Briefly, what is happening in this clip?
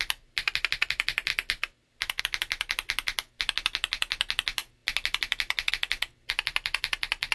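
Mechanical keyboard with linear switches (Outemu Cream Greens and stock Akko Vintage Whites) being pressed in rapid runs of keystrokes.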